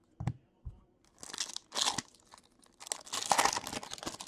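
Two soft knocks, then the foil wrapper of a hockey card pack being torn open and crinkled, in two spells of crackling, the second a little over a second long.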